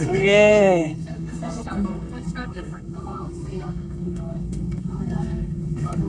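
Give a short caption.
A steady low hum and rumble inside an aerial tramway cabin riding down its cables.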